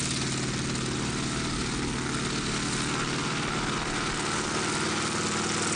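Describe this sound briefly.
Yak-55's nine-cylinder M-14P radial engine and propeller running steadily at low power as the aircraft taxis.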